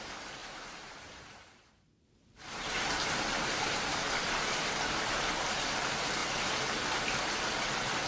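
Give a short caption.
Steady rain falling, a dense even hiss of drops.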